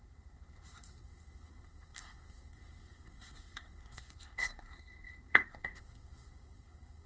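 Leica Q3 compact camera being handled: soft rubbing, then a few sharp clicks, the loudest a little under five and a half seconds in.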